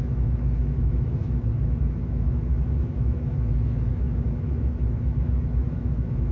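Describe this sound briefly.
Steady low room hum with a faint constant tone, and a couple of short, soft breathy hisses.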